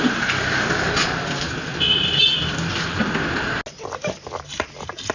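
Steady rushing background noise with a brief high tone about two seconds in. It cuts off suddenly and gives way to a series of sharp, irregular knocks and scrapes: a stone grinding roller being worked back and forth over a flat stone slab, grinding green leaves.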